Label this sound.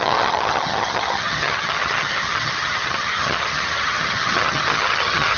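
ocean waves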